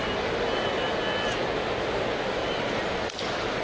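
Steady murmur of a ballpark crowd, then one sharp crack of a bat hitting a pitched fastball about three seconds in.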